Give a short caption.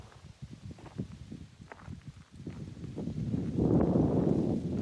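Footsteps on gravel as a handheld phone camera is carried.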